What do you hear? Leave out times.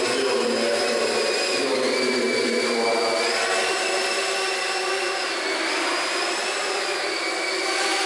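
Small quadcopter drone's propellers and motors whining in flight, the pitch stepping up and down as the throttle changes.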